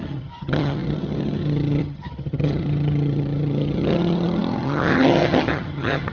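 Kawasaki KX450F dirt bike's single-cylinder four-stroke engine revving hard as it rides off, its pitch climbing and dropping with each gear change and easing off near the end. A short sharp knock is heard near the end.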